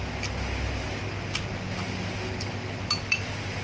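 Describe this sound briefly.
Metal spoon clinking against a ceramic bowl and plate.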